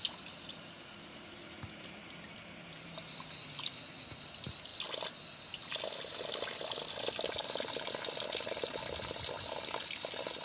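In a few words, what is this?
running water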